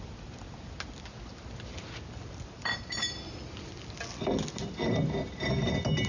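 Metal parts clinking and ringing: one sharp clink about two and a half seconds in, then a run of clunks with ringing as the brake rotor is handled on the hub.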